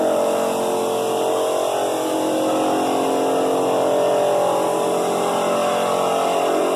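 Walk-behind drum floor sander running steadily as it sands a hardwood floor, together with a shop vac drawing its dust through a cyclone separator in place of the sander's own blower, which is not working.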